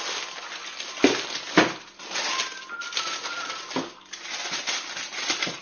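Baking parchment crinkling and rustling under the hands, and a metal baking tray laid down on it with two loud knocks about one and a half seconds in, followed later by a few lighter knocks as it is handled for turning the sponge sheet over.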